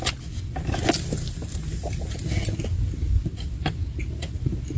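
Inside a parked car: a low steady rumble with scattered small clicks and rustles, the sharpest click about a second in.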